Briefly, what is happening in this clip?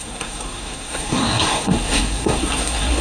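Sharp metallic clicks and taps from hand-working a three-jaw chuck key and rotary table clamp on a milling machine.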